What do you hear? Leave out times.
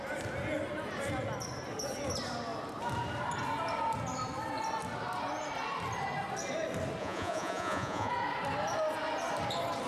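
A basketball being dribbled on a hardwood gym floor during play, repeated bounces echoing in the large hall, with spectators talking throughout.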